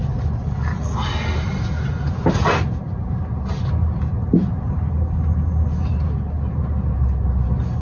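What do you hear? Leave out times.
Old engine oil draining in a steady stream from the oil pan's drain hole into a plastic drain pan: a faint, even pouring noise. A few clicks and knocks of tools being handled break in.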